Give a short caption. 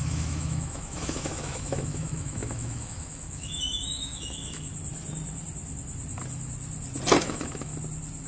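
A steady high-pitched insect trill.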